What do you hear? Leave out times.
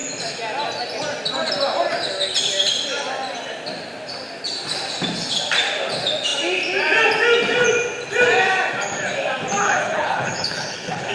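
Basketball game in a gym: the ball bouncing on the hardwood court and players' voices calling out, with the echo of a large hall.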